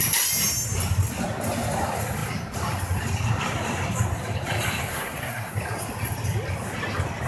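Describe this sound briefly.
Double-stack intermodal freight cars rolling past: a steady rumble of steel wheels on rail.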